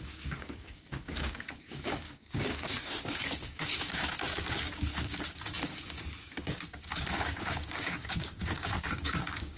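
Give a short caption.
Husky puppies scrambling in a plastic tub: irregular tapping and scratching of paws and claws on the plastic.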